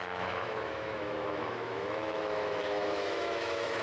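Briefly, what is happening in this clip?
Kawasaki 300-class race motorcycles at high revs on the circuit.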